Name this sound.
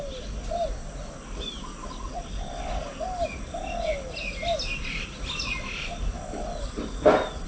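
dove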